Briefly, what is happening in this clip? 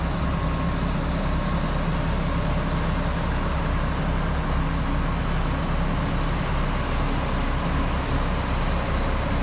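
Heavy diesel garbage truck engines idling, a steady low drone.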